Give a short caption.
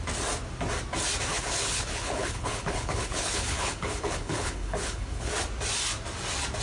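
A wide flat paintbrush stroking back and forth over a canvas as an oil glaze is brushed on.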